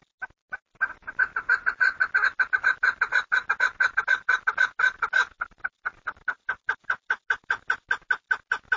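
Chukar partridge calling: a rapid run of short clucking notes. It starts sparse, thickens to about five notes a second around a second in, and goes on a little softer and slower in the second half.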